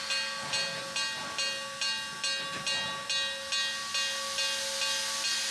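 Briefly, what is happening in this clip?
Steam locomotive venting steam.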